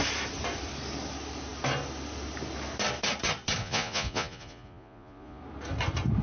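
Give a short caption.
Hand-held plasma cutter, run at 38 amps on 75 psi air, cutting through steel plate.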